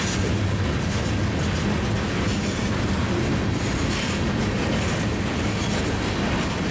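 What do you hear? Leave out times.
Freight train's covered hoppers and tank cars rolling steadily past, a continuous heavy rumble with irregular sharp clicks from the wheels passing over rail joints.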